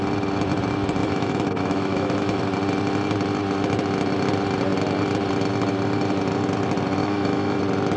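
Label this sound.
model engine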